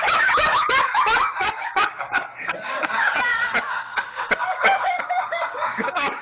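A person laughing hard in high-pitched cackles and snickers, in quick irregular bursts.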